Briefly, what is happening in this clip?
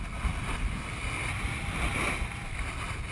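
Snowboard sliding over packed snow.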